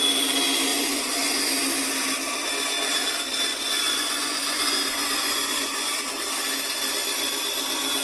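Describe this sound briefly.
Vevor 10-inch bandsaw switched on.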